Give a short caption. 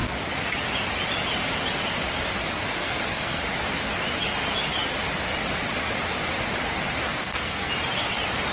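Tropical forest ambience.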